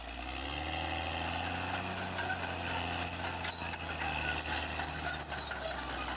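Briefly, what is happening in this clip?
Caterpillar D6R bulldozer's diesel engine running under load, its pitch rising and falling.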